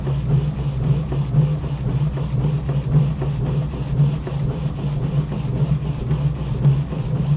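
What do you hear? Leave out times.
Band sawmill running steadily, its blade cutting lengthwise through a log, with a low mechanical drone and a faint regular pulsing.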